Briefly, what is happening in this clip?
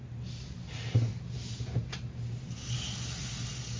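Clicks and small knocks of a powder jar being handled.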